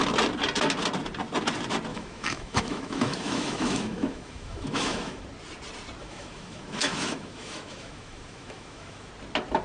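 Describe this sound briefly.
Boots crunching and stamping on snow in irregular steps, with a few sharp clicks among them.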